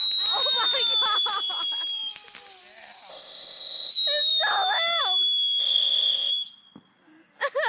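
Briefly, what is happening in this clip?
Consumer ground fireworks.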